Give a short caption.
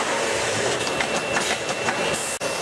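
Seedling-tray filling and seeding line running: conveyors and machinery make a steady clattering noise with frequent irregular clicks and a thin, steady high whine.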